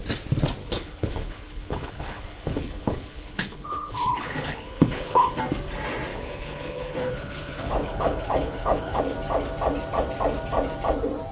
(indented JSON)
{
  "title": "La Friche - Bureau / Tentative - La Friche Tentative / Orgeval, Reims",
  "date": "2012-05-18 12:06:00",
  "description": "Entrée dans le bureau",
  "latitude": "49.28",
  "longitude": "4.02",
  "altitude": "82",
  "timezone": "Europe/Paris"
}